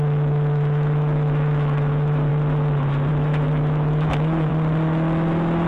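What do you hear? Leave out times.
Acura RSX Type-S's K20A2 2.0-litre four-cylinder engine heard from inside the cabin on track, running hard at steady revs under heavy road and wind noise.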